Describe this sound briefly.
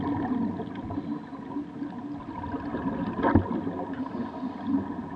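Muffled underwater sound of snuba regulator breathing.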